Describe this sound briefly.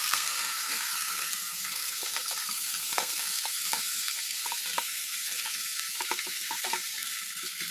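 Cut potato sticks dropped into hot mustard oil in a heavy-bottomed kadhai, sizzling. It starts with a sharp burst as the first handful hits the oil.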